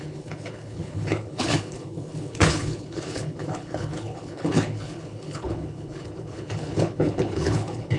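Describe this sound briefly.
Kitchen handling sounds: irregular knocks, taps and rustles as hands work a cardboard carton, a whole fish and a roll of cling film on the countertop, with a faint steady hum underneath.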